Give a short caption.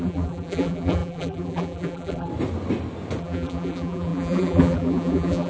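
A type E metro car running at speed, heard from inside.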